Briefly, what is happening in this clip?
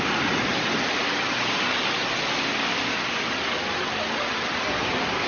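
Steady hiss of traffic on a wet road, tyres running over wet asphalt as cars and buses pass.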